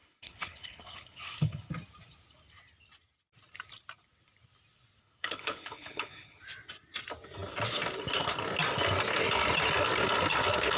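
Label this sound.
diesel engine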